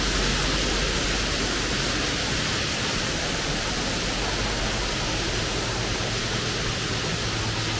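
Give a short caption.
Steady rush of Lumsdale Falls, a waterfall on Bentley Brook.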